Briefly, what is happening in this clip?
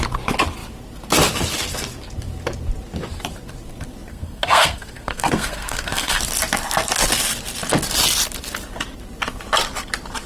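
Trading card pack wrappers being torn open and crinkled: a scattered run of short sharp rips and rustles.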